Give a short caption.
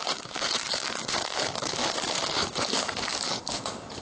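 Foil trading-card pack wrapper being torn open and crinkled by hand.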